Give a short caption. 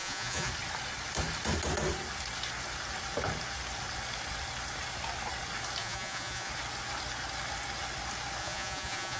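Chicken pieces frying in oil in a nonstick pan, a steady sizzle.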